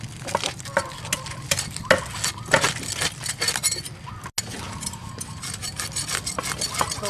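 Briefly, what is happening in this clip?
Baby corn being husked by hand: irregular sharp snaps and tearing as the green husks and silk are stripped from the ears.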